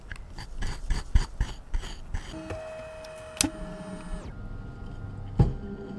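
Light clicks and scrapes from a brush and pegwood working a steel watch bridge in a glass dish of cleaning fluid. About two and a half seconds in, a watch-cleaning machine takes over: its motor hums steadily with a sharp click, changes tone, then runs on with a single knock.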